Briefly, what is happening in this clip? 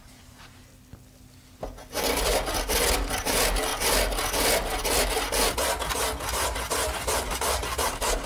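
A carrot grated on a stainless steel box grater.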